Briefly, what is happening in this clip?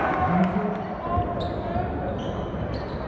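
Basketball being dribbled on a hardwood gym floor, with spectators talking throughout in a large, echoing gym.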